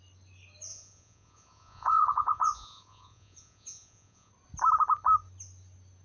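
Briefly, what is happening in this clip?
Zebra dove (perkutut) cooing.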